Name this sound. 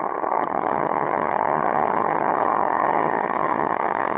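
jet airliner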